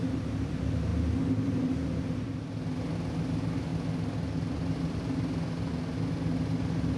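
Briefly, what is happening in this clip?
Ford 7.3L Godzilla V8 crate engine running on an engine dyno.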